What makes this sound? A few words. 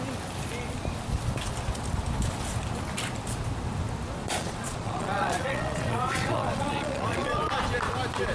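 cricket bat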